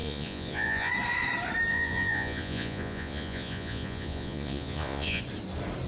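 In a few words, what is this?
rooster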